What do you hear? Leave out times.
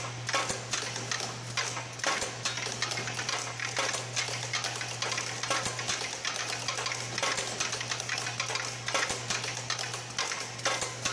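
Automated packaging machine running: a fast, steady mechanical clatter of rapid clicks over a steady low hum.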